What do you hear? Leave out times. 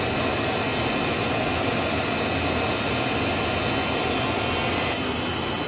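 Steady jet engine and rushing-air noise heard from inside a jet fighter's cockpit in flight.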